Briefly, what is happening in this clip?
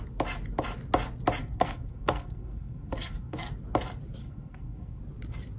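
A metal tool scraping the latex coating off a paper scratch-off lottery ticket in short, quick strokes.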